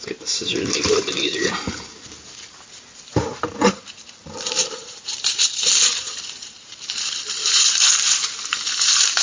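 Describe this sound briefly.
Clear plastic wrap and tape around a test tube crinkling and tearing as it is pulled and cut away, in irregular bursts.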